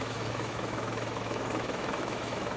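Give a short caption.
Helicopter hovering close overhead: loud, steady rotor and engine noise with a thin high whine over it.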